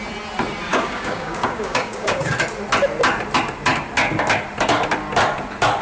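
Hand tools knocking on a wooden chair frame as a joint is chiselled apart: sharp, irregular taps about two or three a second.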